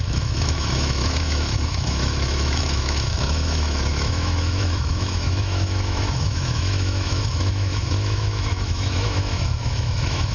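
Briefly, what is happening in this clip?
Dirt bike engine running as it rides a trail, its pitch rising and falling with the throttle, over steady wind noise.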